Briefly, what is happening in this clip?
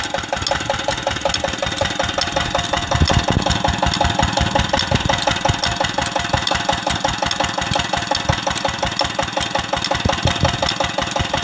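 A 25 hp 'Peter' diesel tube-well engine runs steadily with a rapid, even knocking beat while it drives the well pump by a flat belt.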